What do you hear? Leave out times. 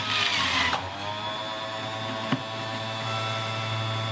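Philips electric centrifugal juicer running with a steady motor whine and hum.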